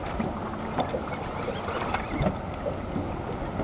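Steady low noise of a small boat on open water, with wind on the microphone and a few faint clicks.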